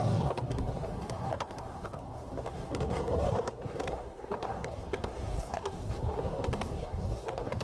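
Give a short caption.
Skateboard wheels rolling over concrete sidewalk in a continuous rumble, with frequent sharp clicks as the wheels cross pavement joints and cracks.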